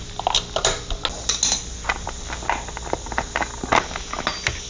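Irregular metallic clicks and clinks of tools, bolts and the front sprocket cover being handled as the cover is unbolted and lifted off a Honda Grom.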